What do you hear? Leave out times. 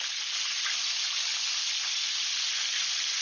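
Milkfish (bangus) steaks frying in hot oil in a metal pan: a steady sizzle.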